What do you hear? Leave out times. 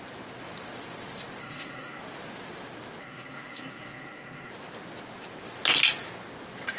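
Small plastic kit parts and a hobby knife being handled on a workbench: mostly quiet.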